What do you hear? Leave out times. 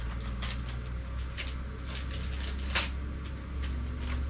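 Paper rustling and crackling as a printed owner's manual is opened and its pages are leafed through, in quick irregular bursts, over a low steady hum.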